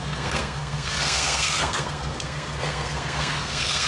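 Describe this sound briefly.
An engine runs steadily.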